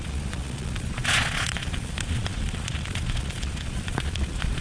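Wood campfire crackling, with scattered sharp pops over a low steady rumble of the flames, and a short hiss about one and a half seconds in.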